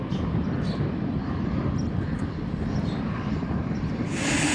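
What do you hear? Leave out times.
Pilatus PC-12 single-engine turboprop heard from afar as it lands, a low rumble.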